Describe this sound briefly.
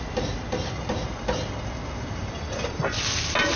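Steak sizzling on a hot cast-iron cauldron-lid griddle, with metal tongs clicking and scraping against it now and then.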